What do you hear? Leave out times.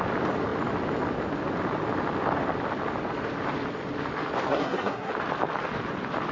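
Fat 26 x 4.8 inch tyres of a Himiway Cobra electric bike rolling steadily over a gravel road, with wind noise on the microphone.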